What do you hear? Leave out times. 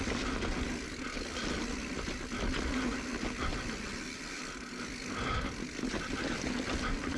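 2021 Giant Trance X 29 full-suspension mountain bike descending a dirt trail: tyres rolling over the ground and the bike rattling and knocking irregularly over bumps, with wind noise on the microphone.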